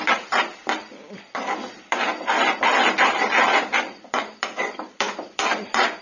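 A steel spoon scraping and clinking against a non-stick kadai, two or three sharp clicks a second, as it stirs a thin mint chutney. Under the clicks the chutney bubbles with a steady hiss as it is brought to a boil.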